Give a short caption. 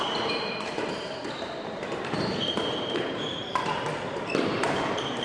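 Badminton play in an echoing sports hall: sports shoes squeaking on the hall floor many times over, with sharp racket strikes on shuttlecocks from this and neighbouring courts, and faint voices in the background.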